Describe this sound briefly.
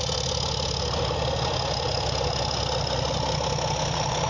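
Clickety-clack of train wheels over the rail joints, heard from aboard a moving train.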